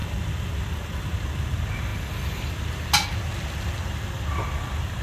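Low, steady background hum with one sharp click about three seconds in.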